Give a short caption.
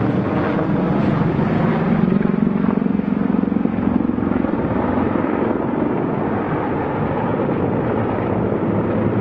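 Sikorsky CH-54A Skycrane heavy-lift helicopter flying overhead: the steady noise of its rotors and twin turbine engines.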